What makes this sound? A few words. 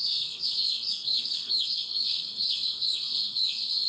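chicks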